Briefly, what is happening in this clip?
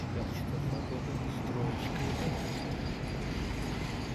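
Steady road traffic noise from cars passing on a busy multi-lane city street.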